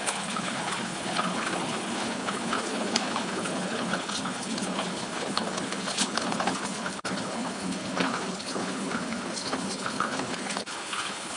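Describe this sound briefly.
OO gauge model train running over the track.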